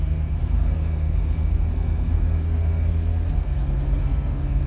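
Toyota Innova's engine and road noise heard from inside the cabin while driving: a steady low drone over tyre noise on a wet road. The engine note shifts slightly about three and a half seconds in.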